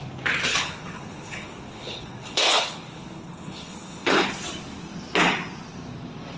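WPC (wood-plastic composite) wall panels being handled, knocking and clattering against each other: a softer clatter about half a second in, then three sharp knocks spaced a second or two apart.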